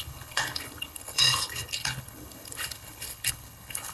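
Grated celery salad in yogurt being stirred in a bowl: a utensil scraping and clinking irregularly against the bowl, with the sharpest clink about one and a half seconds in.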